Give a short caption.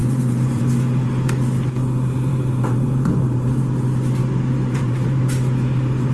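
Steady low mechanical hum running at an even level throughout.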